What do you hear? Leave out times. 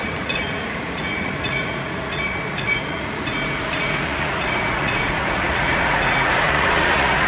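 Warning bell of an AŽD-71 level crossing ringing in a steady regular rhythm, over the low hum of an electric multiple unit standing at the crossing.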